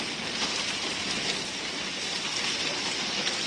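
Heavy rain and hail falling steadily on wet ground, a dense, even hiss with faint scattered ticks.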